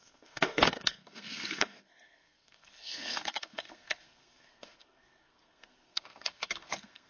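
Handling noise from the camera: rustling and scattered clicks and knocks as it is moved and covered, in short bursts at about a half, three and six and a half seconds in, with quiet gaps between.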